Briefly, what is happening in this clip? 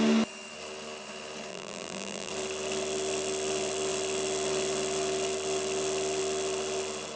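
Milling machine spindle running with a coated end mill cutting a slot in a metal bar: a steady motor hum with a cutting hiss.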